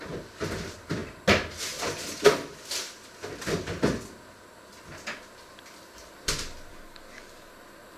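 Kitchen clatter: a quick run of knocks and bumps of things being handled and cupboards worked, then one sharp knock about six and a half seconds in that rings on and fades away.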